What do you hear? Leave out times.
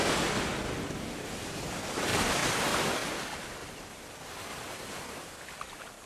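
Ocean surf.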